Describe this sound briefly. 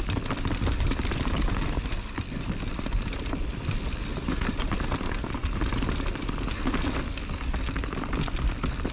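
Mountain bike descending a steep dirt trail: a steady rush of tyre and trail noise with frequent clicks and rattles from the bike.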